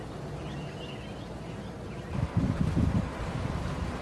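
Wind buffeting the microphone in gusts from a little over two seconds in, over a faint outdoor background with a few faint high chirps in the first second.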